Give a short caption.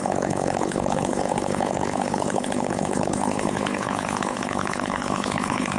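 Echo 330 EVL two-stroke chainsaw engine running steadily at an unchanging speed.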